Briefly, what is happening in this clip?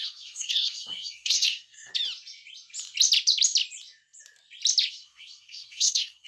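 Bar-winged prinia (ciblek) singing.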